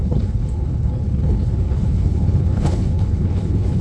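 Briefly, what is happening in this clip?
Boeing 787-10 airliner landing, heard from the cabin.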